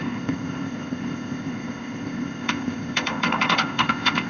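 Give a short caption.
Metal tube parts and brackets of an IKEA flat-pack frame clicking and clinking as they are handled and screwed together, with scattered knocks and a quick run of clicks a little past the midpoint. A steady low hum runs underneath.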